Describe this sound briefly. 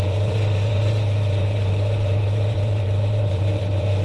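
A vehicle engine running loudly and steadily under way on the road.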